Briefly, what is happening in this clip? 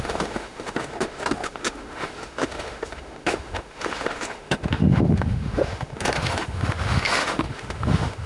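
Scattered clicks, knocks and scrapes of gloved hands, boots and metal climbing gear against rock during a rock scramble, picked up close by a helmet-mounted camera, with a few louder rushes of handling noise.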